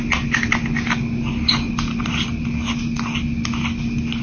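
Small clicks and taps of stainless steel parts as a Kangertech Top Tank Mini is handled and its base fitted back on, a run of clicks with the sharpest about one and a half seconds in, over a faint steady hum.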